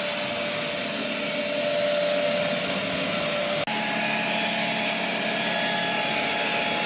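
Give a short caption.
Xiaomi Robot Vacuum S10T's suction fan running steadily, stepped up from minimum power through boost to turbo mode.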